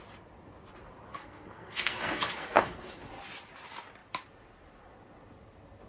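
A page of a hardcover picture book being turned and the book handled: a brief papery rustle about two seconds in, with a few faint clicks and taps around it.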